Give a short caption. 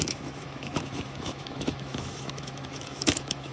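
Paint brush handles clicking and clattering against each other as a hand rummages through a bundle of brushes: irregular light clicks over a low steady hum.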